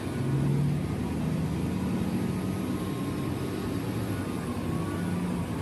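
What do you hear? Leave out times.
Komatsu HD785-7 haul truck's diesel engine heard from inside the cab, running under way with its engine speed stepping up and down.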